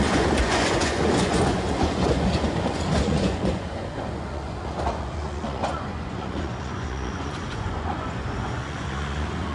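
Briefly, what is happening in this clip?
Hankai Tramway streetcar No. 503 pulling out: a short steady tone.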